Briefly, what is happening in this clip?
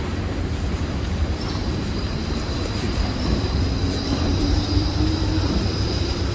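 Steady low rumble of city traffic.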